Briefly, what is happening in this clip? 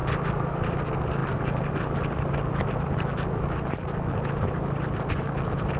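Motorbike riding through heavy rain: a steady engine and wind drone, with many sharp ticks of raindrops hitting the camera.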